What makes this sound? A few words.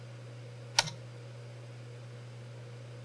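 computer keyboard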